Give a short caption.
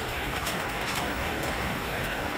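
Heavy rain falling on a sheet metal gazebo roof: a steady hiss.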